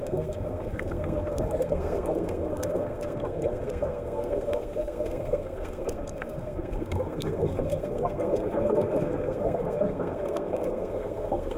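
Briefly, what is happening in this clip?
Steady, muffled underwater noise picked up by a submerged action camera, with scattered faint clicks.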